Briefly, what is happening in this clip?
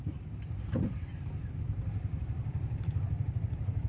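A heavy curved cleaver chopping catla fish on a wooden log block.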